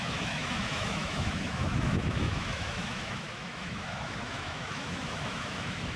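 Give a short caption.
Atlantic surf.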